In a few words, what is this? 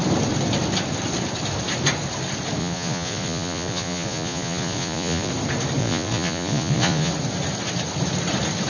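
thunderstorm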